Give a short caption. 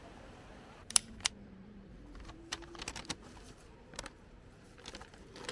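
Close handling noise: irregular sharp clicks and light crackles.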